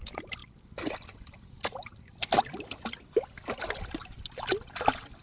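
Water splashing and gurgling in irregular bursts as a bamboo tube trap is pulled and jerked up through shallow muddy water.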